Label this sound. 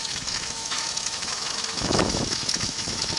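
rain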